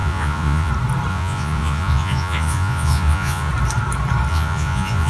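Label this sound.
cat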